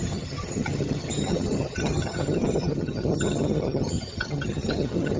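Wind chimes ringing with many scattered, high tinkling tones over a low, uneven rumble that swells about when the chimes begin to sound louder.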